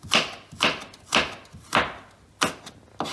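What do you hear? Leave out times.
Chinese cleaver chopping through sweet potato onto a wooden cutting board.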